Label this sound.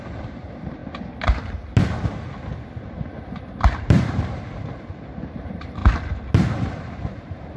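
fireworks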